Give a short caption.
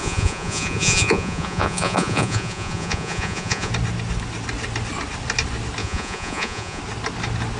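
Metallic clinks and scattered ticks of a 13 mm spanner being worked on a rusty rear brake caliper bolt.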